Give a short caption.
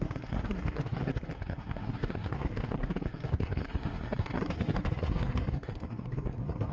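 Steady wind rush buffeting the microphone of a motorcycle-mounted action camera at riding speed, with the motorcycle's engine and road noise running underneath.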